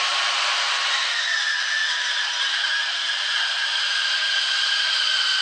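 Bauer 1678E-B portable metal-cutting bandsaw running with its speed dial at maximum, its 24-tooth blade cutting through a bundle of thin 24–26 gauge sheet-metal S-lock. A loud, steady motor and blade noise with high whining tones.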